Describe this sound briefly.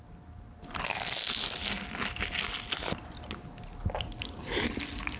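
Close-miked eating: rosé tteokbokki rice cakes in creamy sauce being bitten and chewed, with sticky sauce stirred as a corn dog is dipped into the bowl.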